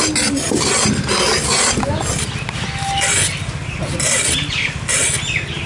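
Bottle gourds being scraped and sliced against boti blades, curved steel blades fixed upright on a footboard: a run of short, irregular rasping strokes as the blades cut through the gourds' skin and flesh, several cutters working at once.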